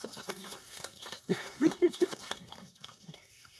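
A dog lapping and biting at a jet of water from a garden hose, with wet slurping and splashing. A few short, loud vocal sounds come in quick succession about one and a half seconds in.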